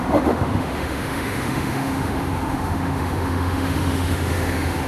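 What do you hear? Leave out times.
Road traffic on a multi-lane city road: a steady rush of car tyres and engines, with vehicles swelling past a couple of times.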